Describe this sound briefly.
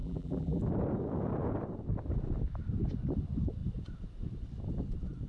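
Wind buffeting the camera's microphone.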